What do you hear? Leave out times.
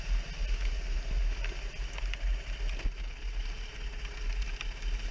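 Race kart engine running under the seat, heard from onboard over heavy wind rumble on the microphone, while the kart runs off the wet track across the grass.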